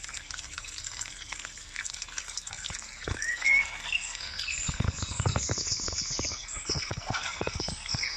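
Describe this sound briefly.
A small woodland brook trickling.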